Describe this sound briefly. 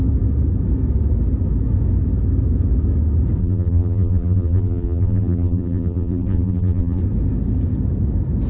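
Airbus A320neo's CFM LEAP-1A engines at takeoff thrust during the takeoff roll, heard from inside the cabin: a loud, steady low rumble with a faint steady whine above it, as the aircraft accelerates down the runway toward rotation.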